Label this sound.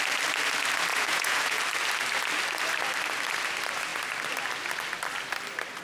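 applause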